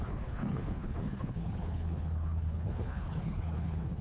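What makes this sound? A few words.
boat engine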